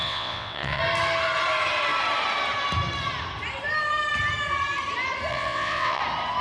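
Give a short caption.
Volleyball rally on a hardwood gym court: the ball thumping off a jump serve and a series of hits, with sneakers squeaking on the floor and players calling and shouting.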